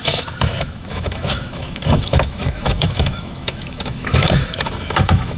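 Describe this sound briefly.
Plastic trim of a 2020 Mitsubishi Eclipse Cross rear door panel being pried and pulled against its retaining clips, with hands and a plastic panel popper. It gives irregular sharp plastic clicks and knocks, about ten of them.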